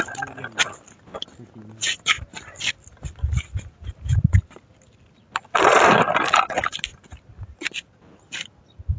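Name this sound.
toy car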